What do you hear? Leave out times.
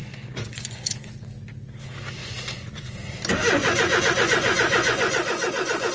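A car's starter motor cranking a cold engine in two long, rhythmic bursts.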